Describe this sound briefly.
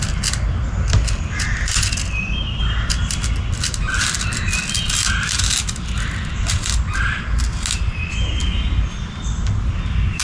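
Light, irregular clicks and small taps of shotshell primers being turned over and settled on a primer pan.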